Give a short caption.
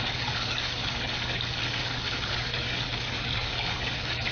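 Backyard koi pond water trickling and splashing steadily, with a faint steady low hum underneath.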